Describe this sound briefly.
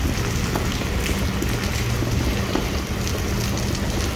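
Steady rain falling on wet streets and pavement, with low rumbles of thunder.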